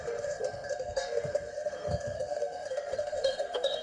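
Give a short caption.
Bells on a grazing flock of sheep and goats clanking continuously, many overlapping rings blending into a steady jangle.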